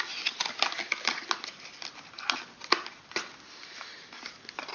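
Small paperboard product carton being opened by hand, its flaps and paper insert crinkling and crackling in irregular sharp clicks that thin out near the end.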